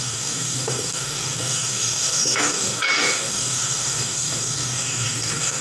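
Sliced onions frying in hot oil in a nonstick pot, a steady sizzle, on their way to golden brown. A wooden spatula stirs them, with two louder stirring scrapes about two and a half and three seconds in.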